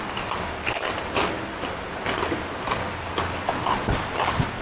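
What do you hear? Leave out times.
Close-miked crunching and chewing of raw round green eggplant.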